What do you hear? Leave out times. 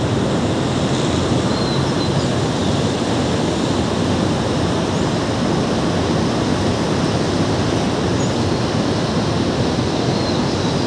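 Steady outdoor background rumble with faint, short high chirps scattered through it.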